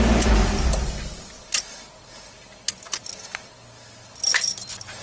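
Car engine running steadily, then winding down and stopping about a second in. After it come scattered light clicks and a short jangle of keys near the end.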